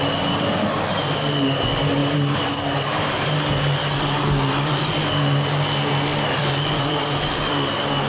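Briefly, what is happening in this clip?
Dyson DC15 upright vacuum cleaner running steadily: a high motor whine over the rush of air, with a lower hum that comes and goes.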